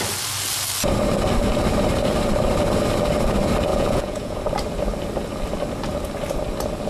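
Small tortillas sizzling in hot oil in a frying pan. About a second in, a pot boiling hard takes over with loud, steady bubbling. For the last few seconds, quieter kitchen noise with a few light clicks of utensils.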